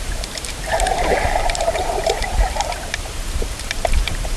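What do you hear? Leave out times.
Underwater ambience heard through a submerged camera: scattered sharp clicks and crackles over a steady low rumble.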